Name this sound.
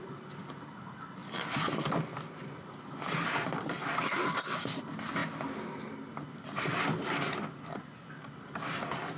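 book pages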